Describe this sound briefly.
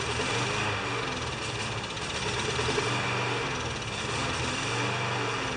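Briggs & Stratton 190 cc lawn mower engine running only on gas poured into the carburetor, with the auto choke forced open.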